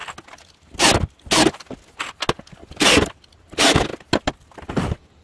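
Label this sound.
mallet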